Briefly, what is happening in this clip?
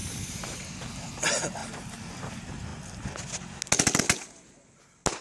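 500 gram fan-shaped firework cake going off.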